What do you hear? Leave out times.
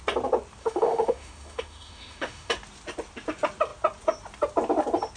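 Bantam chickens clucking in short repeated bursts while feeding, with sharp taps of beaks pecking on concrete between and among the clucks.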